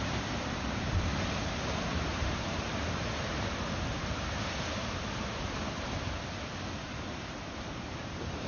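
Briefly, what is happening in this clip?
Ocean surf surging and foaming through a channel among coastal rocks: a steady rush of churning white water.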